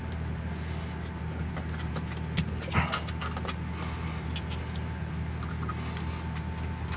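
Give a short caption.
Scattered faint clicks and light taps of a hex driver and small metal hardware being worked into an RC car chassis.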